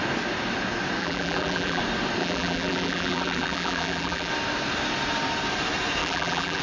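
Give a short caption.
Mori-Say TM 262 CNC multi-spindle lathe running in production: a steady, dense mechanical din of spindles turning and tools cutting, with a steady high whine through it and a few light clicks.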